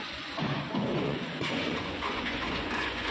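Drink vending machine dispensing a can of coffee: a few knocks, then a low hum from about halfway through and a thud near the end as the can drops.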